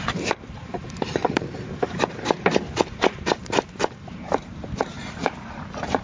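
Kitchen knife slicing tomatoes on a chopping board: a quick, uneven string of sharp knocks, about three a second, starting about half a second in.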